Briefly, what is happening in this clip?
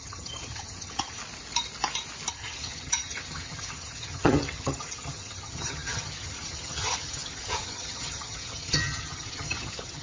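Sliced sausage, bell peppers and onions sizzling in oil in a metal pot, with a utensil clacking against the pot as they are stirred.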